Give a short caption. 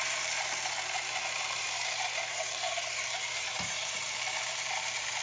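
The 1968 Ideal Motorific toy outboard runs steadily. Its small battery-powered electric motor and gear drive make a constant whirring, rattling buzz, with a few faint ticks here and there.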